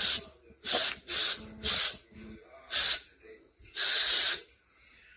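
A spray gun applying blue coating to a hanging part, hissing in six short trigger bursts, the longest near the end.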